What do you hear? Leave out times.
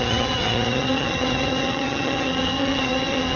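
Parrot Disco drone's electric motor and pusher propeller running at steady cruise throttle in flight: a constant buzzing whine whose pitch wavers only slightly, with wind rushing over the onboard microphone.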